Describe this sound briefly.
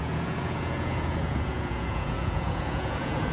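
2017 Volvo FH 460 tractor unit's 13-litre straight-six diesel running as the truck drives up.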